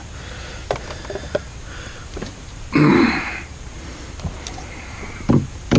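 Handling noise while a small pike is unhooked over a landing net in a boat: scattered light clicks and knocks, one short louder noise about two and a half seconds in, and a few sharper knocks near the end.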